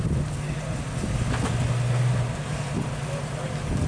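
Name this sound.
engine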